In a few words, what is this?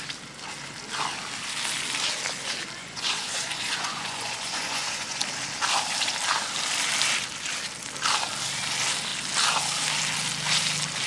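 frying food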